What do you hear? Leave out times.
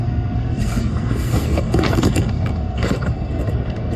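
A boxed set of metal barbecue tools being handled: a few clicks, knocks and rattles of the cardboard box and the tools inside.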